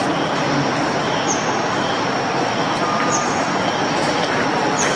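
Steady outdoor background noise with a thin, steady high tone, and a short high chirp that repeats three times, about every two seconds.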